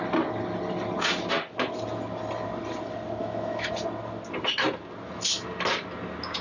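A bottle of Guinness Extra Stout being opened: a few clicks and knocks of handling, then a short hiss and a click as the crown cap comes off, about five and a half seconds in. A steady low hum runs underneath.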